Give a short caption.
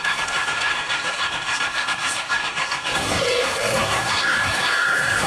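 Steam locomotive chuffing steadily along the track.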